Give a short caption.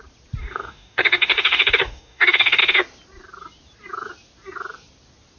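Frogs croaking.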